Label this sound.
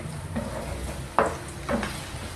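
frying garlic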